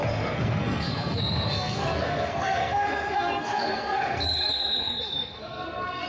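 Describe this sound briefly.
Basketball game on a gym's hardwood court: the ball dribbling and bouncing on the floor in repeated thuds, among the shouts of players and spectators, echoing in the large hall.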